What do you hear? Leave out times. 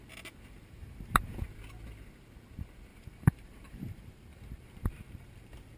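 Jeep engine running low and steady in the cabin at crawling speed over rough dirt, with several sharp knocks and clunks from the body and fittings as it bounces.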